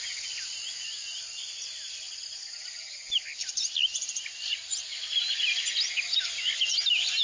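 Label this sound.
birds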